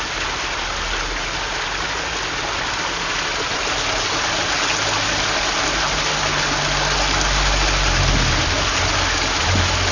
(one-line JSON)
{"title": "Beitou, Taipei - The sound of water", "date": "2012-07-01 18:44:00", "latitude": "25.13", "longitude": "121.47", "altitude": "14", "timezone": "Asia/Taipei"}